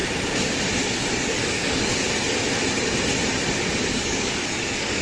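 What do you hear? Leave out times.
Freight train behind an electric locomotive passing at speed.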